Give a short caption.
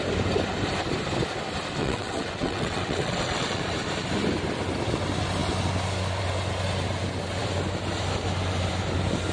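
Kubota DC-70 combine harvester's diesel engine running steadily as it cuts rice: a low, even hum over the noise of the working machine.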